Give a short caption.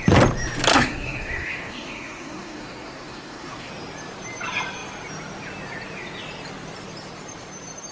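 Footsteps.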